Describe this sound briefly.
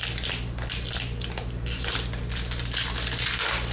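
Plastic cellophane shrink wrap and foil trading-card pack wrappers crinkling as they are handled, peeled and torn open, in irregular bursts of crackling.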